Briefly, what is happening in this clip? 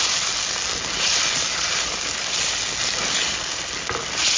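Mustard and fenugreek seeds going into hot coconut oil in a clay pot and sizzling.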